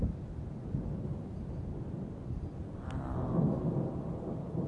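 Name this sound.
thunder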